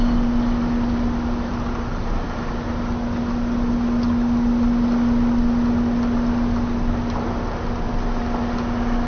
Port Hardy, BC, Canada - What Happens At The End Of The World
closer of Coast Guardian and airport for seaplane/ raining and desert day/
Recording with love